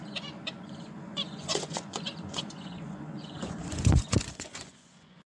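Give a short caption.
Nestling birds in a nest box giving short, high begging chirps and squeaks at irregular intervals over a low steady hum.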